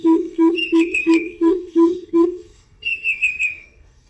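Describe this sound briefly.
Greater coucal calling.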